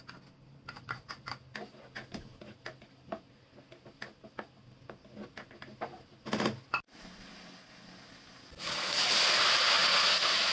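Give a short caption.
Chopped onions and chana daal frying in hot oil in a wok, with a metal spoon stirring and clicking against the pan.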